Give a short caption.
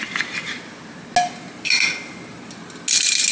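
Paper stick packets of instant espresso powder crinkling and tearing open one after another as the powder is shaken into a small ceramic dish, with light clicks.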